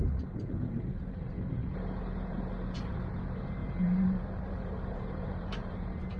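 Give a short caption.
Steady low hum of an engine idling in the background.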